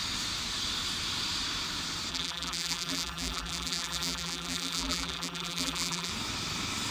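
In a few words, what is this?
helicopter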